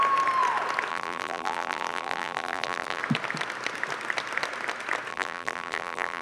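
An audience applauding steadily with dense clapping. A loud, high held cheer comes just after the start, and a few shorter wavering cheers follow over the next couple of seconds.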